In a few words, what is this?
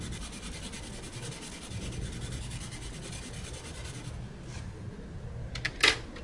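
colored pencil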